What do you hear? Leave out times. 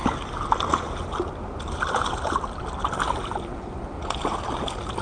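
Water sloshing and splashing against a rocky shore in irregular bursts, as a hooked trout thrashes at the surface and is drawn in to the rocks, over a steady low rumble.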